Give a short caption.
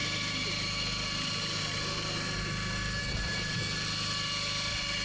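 A boat's engine running steadily at a constant speed, a level droning hum with several steady tones.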